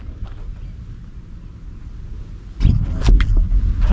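A heavy boom like an explosion, which the listener takes for cannon being fired: a sudden loud rumble about three seconds in that lasts roughly a second.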